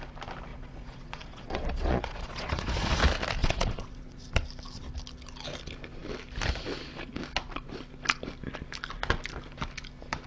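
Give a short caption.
Honey Butter Chip potato chips crunched and chewed close to the microphone, with the foil chip bag crinkling now and then as it is tipped up to pour the last pieces into the mouth.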